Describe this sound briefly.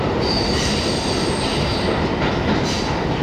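R62A subway train running on the track, heard from inside the car: a steady rumble with wheel clatter over the rail joints.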